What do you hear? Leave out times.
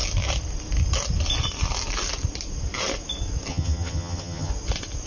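Rubbing, scraping and clicking as a wooden stingless-bee hive box is opened by hand and the propolis-stuck cover sheet is peeled up off the honey pots.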